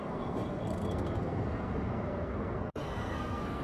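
Jet airliner in flight: a steady rushing engine noise with a low rumble and a faint steady whine. A short run of quick high beeps sounds in the first second and a half, and the sound cuts out for an instant about three seconds in before carrying on.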